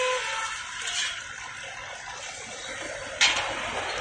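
Beaten egg sizzling on a hot flat iron griddle as it is poured out, a steady hiss that eases after the first second or so. A horn cuts off just after the start, and there is one sharp clack about three and a half seconds in.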